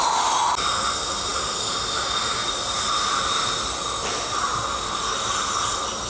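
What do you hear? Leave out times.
Dental suction hissing.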